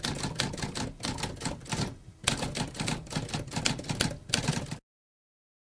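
Typewriter typing: a quick run of key strikes with a short pause about halfway, stopping suddenly about four and a half seconds in.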